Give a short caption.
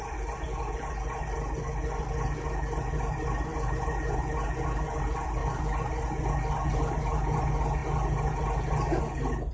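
A vehicle engine idling close by, a steady low rumble.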